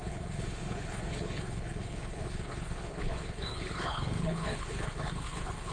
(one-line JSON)
{"title": "7-11朴子橋門市, Liujiao Township, Chiayi County - in the Square", "date": "2018-05-07 20:42:00", "description": "Square outside the convenience store, Bird call, Traffic sound\nBinaural recordings, Sony PCM D100+ Soundman OKM II", "latitude": "23.48", "longitude": "120.25", "altitude": "7", "timezone": "Asia/Taipei"}